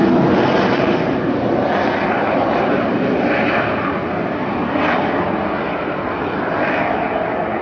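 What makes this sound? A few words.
jet engine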